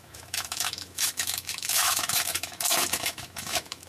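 A hockey card pack wrapper crinkling and being torn open, a run of papery crackles with a denser stretch about two seconds in and one sharp crack near three seconds, the loudest moment.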